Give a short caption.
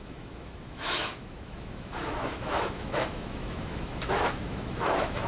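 Shoes scuffing and grinding a pile of test debris (grit, cat litter, salt, tea leaves, small stones) into a carpet: a series of short, rough scuffs.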